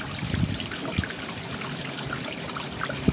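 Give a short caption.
Small garden waterfall trickling and splashing steadily into a pond. A few brief low rumbles break in.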